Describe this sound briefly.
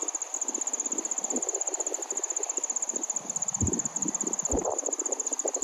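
A steady, high-pitched trilling chorus of insects, unbroken throughout.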